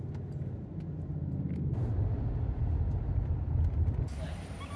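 Low, steady vehicle rumble that starts after a brief dropout and holds for about four seconds, with faint voices coming in during the last second.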